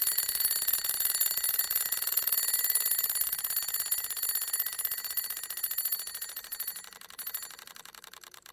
bonifazius, bürknerstr. - globus clock
20.02.2009 17:00 kleine globusuhr / little globe clock
Berlin, Deutschland